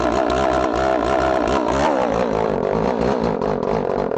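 Freshly ported Stihl MS270 two-stroke chainsaw engine running just after its first start, its throttle blipped up about two seconds in before it settles to a steadier, lower speed. The carburetor has not been adjusted yet, and it runs in need of tuning.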